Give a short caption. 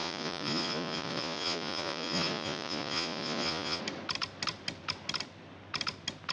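Morse code tapped out as rapid trains of sharp clicks on a telegraph key, in irregular groups with short pauses between them.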